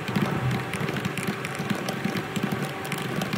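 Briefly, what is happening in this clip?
Typing on a laptop keyboard: fingers tapping the keys in quick, uneven runs of soft clicks.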